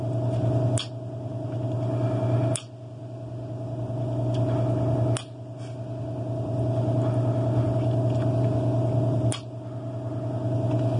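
Steady low electrical hum with a higher steady tone over it, broken by about six sharp clicks; after each click the hum drops and slowly swells back.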